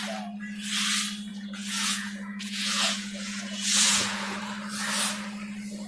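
Long-handled stick broom sweeping a paved street, one scratchy swish about every second. A steady low hum sits underneath.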